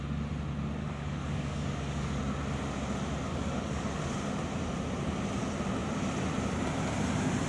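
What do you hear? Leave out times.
Volvo R100 rigid dump truck's big diesel engine running as the truck drives by on a gravel road.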